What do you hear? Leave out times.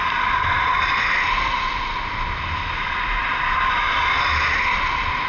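Steady rushing noise of a mountain bike riding over wet pavement.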